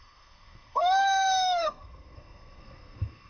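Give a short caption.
Wind buffeting the microphone of a body-mounted camera.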